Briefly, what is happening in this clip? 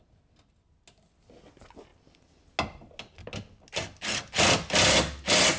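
Milwaukee M18 cordless impact tool hammering in several short bursts on a bolt.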